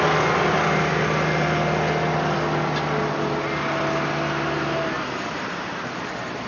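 Tractor engine running at a steady speed, its note fading away about four and a half seconds in.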